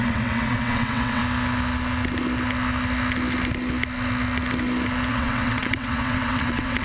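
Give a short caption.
On-board sound of a motorcycle engine running at road speed, with wind rushing over the bike.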